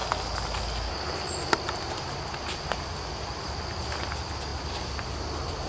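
Crickets trilling steadily on one high note, with scattered light ticks and one sharp click about two seconds in, over a low wind rumble on the microphone.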